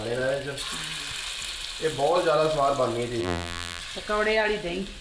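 Lumps of gram-flour pakora batter dropped into hot oil, sizzling as they fry, with a voice talking over it.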